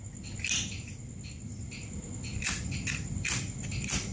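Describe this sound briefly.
Brass Zippo lighter's hinged lid clinking as it is flicked open and handled.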